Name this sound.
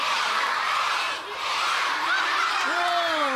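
crowd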